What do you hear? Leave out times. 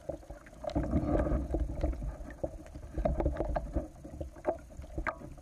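Water sloshing and gurgling around a speargun-mounted camera, with irregular knocks and splashes as it moves between underwater and the surface.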